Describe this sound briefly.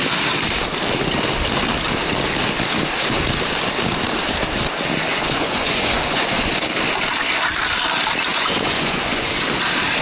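Fat bike riding over snow and frozen lake ice: a continuous rough rush of wind on the action camera's microphone and fat tyres rolling on snow, with scattered crackles.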